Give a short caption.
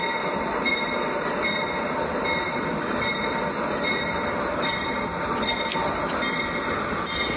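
LEGO train rolling along plastic LEGO track: a steady whirring rumble from the motor and wheels.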